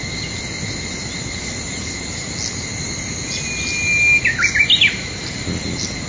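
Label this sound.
songbird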